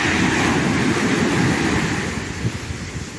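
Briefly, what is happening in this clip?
Small sea waves breaking and washing up a pebbly shore in foam.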